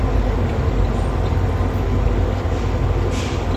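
Steady low mechanical hum filling the kitchen, with a metal fork scraping lightly on a ceramic plate about three seconds in.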